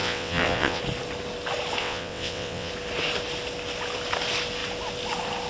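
Elephants at a waterhole: water splashing and sloshing with scattered knocks, over a steady faint hum. A few short chirps come near the end.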